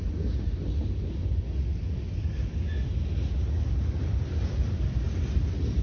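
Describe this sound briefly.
Freight train rolling past on a track behind a standing train, a steady low rumble, with wind buffeting the microphone.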